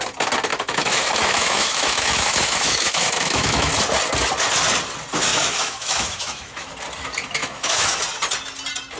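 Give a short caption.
Scrap sheet metal crumpling, cracking and clanking as it is compressed in the press box of a Copex shear baler, in repeated loud surges of crashing metal.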